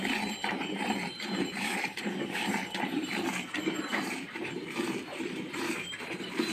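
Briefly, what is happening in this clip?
Hand milking: two hands alternately squirting streams of milk from a cow's teats into a metal pail of frothy milk, in a fast, steady rhythm of squirts.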